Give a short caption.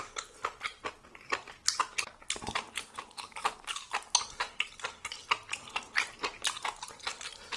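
Close-miked eating of malatang.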